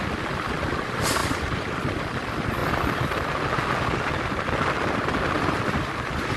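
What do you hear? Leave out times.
Train running along the track, heard from the front cab: a steady rumble of wheels on rail with a couple of sharp clacks.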